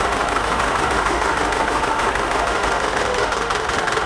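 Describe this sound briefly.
Caterpillar D7 crawler bulldozer's diesel engine running steadily, newly revived after standing idle.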